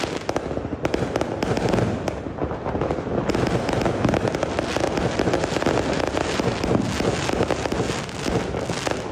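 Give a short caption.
Fireworks going off nonstop: many aerial shells bursting and crackling at once, a dense, unbroken barrage of bangs and pops.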